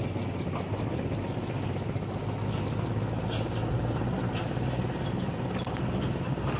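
A steady low engine drone, with one sharp click about six seconds in.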